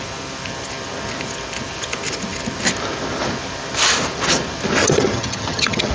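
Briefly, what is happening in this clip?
Gloved hands refitting a generator's air intake tube and fittings: faint, scattered clicks, taps and rustles of metal and rubber parts being handled and fitted by hand.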